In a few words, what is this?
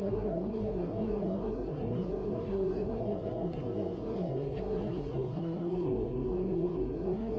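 UTV engine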